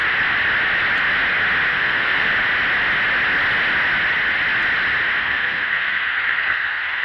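Loud, steady wind rush over the microphone of a camera mounted on a motorcycle at speed, drowning out the engine. It eases slightly near the end.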